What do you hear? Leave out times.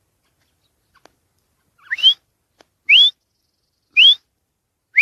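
Grey francolin calling.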